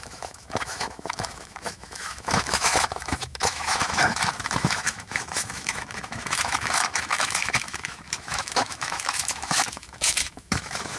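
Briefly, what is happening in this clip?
Packaging on a box of football trading-card packs being torn open and crinkled.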